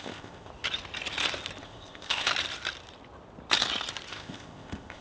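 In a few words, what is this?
soil scraping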